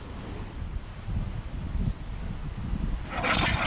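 Recoil starter cord of a small petrol boat engine yanked hard about three seconds in, a short whirring rasp as the engine cranks over but does not catch. A failed start on an engine the locals are trying to repair, with low knocking and handling noise before it.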